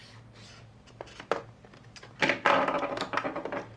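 Hard clear plastic clamshell packaging being cut with a knife and pried apart: a couple of sharp clicks, then a loud run of crackling and snapping plastic lasting about a second and a half.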